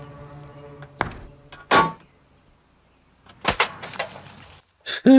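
A putter tapping a golf ball, then the ball knocking and clanking against the metal framework of a toppled tower in a few scattered sharp hits with pauses between. Near the end a voice cries out loudly.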